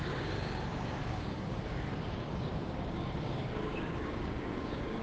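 Steady outdoor background noise, like distant road traffic.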